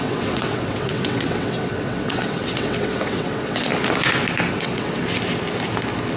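Flour poured into a wooden bowl of soft green dough, with light ticks and pattering and a short cluster of them about three and a half seconds in, over a faint steady hum. Earlier, a few scattered ticks from a chopstick working the dough against the bowl.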